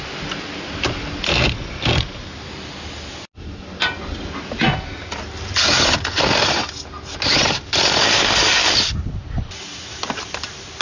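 Cordless drill with a long bit boring into a wooden wall, running in several short bursts and one longer run of about a second near the end.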